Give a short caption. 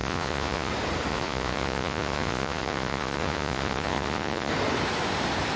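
A steady rushing noise with no breaks.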